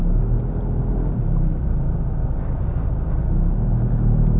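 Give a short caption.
Renault Clio 1.5 dCi four-cylinder turbodiesel heard from inside the cabin while driving slowly: a steady, low engine and road rumble.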